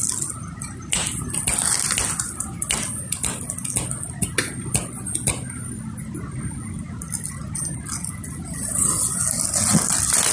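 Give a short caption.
Dry leaf litter rustling and crackling as a cat digs and noses through it, in two longer bursts with scattered crackles and snaps between.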